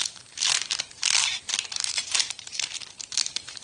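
Foil booster-pack wrapper of Pokémon trading cards being crumpled and crinkled by hand: a run of irregular crackly rustles, the loudest about one and a half seconds in, thinning out near the end.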